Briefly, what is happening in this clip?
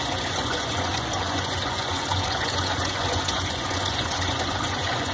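A thin jet of water pouring into a fish tank, a steady splashing trickle: the aerator return from a washing-machine pump.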